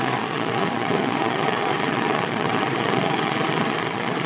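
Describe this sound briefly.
Medical helicopter running on the helipad, its turbine engines whining and rotor turning steadily ahead of lift-off.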